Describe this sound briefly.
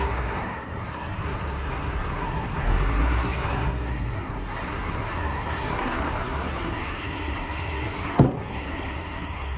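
International DT466 7.6-litre inline-six diesel running steadily at idle.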